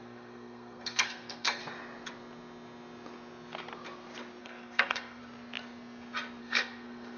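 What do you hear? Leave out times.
Light metal clicks and knocks, a dozen or so at irregular intervals, as nuts and bolts are hand-tightened and metal mounting brackets are handled against a TV lift's metal column. A steady electrical hum runs underneath.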